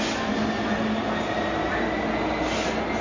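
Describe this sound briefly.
Freightliner Class 66 diesel locomotive running as it passes close by hauling flat wagons: the EMD two-stroke V12 engine gives a steady rumble with a low hum.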